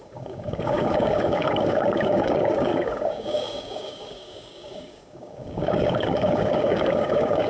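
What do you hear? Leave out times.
Scuba diver breathing through a regulator, heard underwater.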